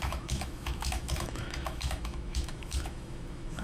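Computer keyboard typing: a run of about a dozen quick, irregularly spaced keystrokes as a short phrase is typed.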